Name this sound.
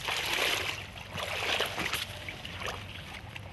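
wading water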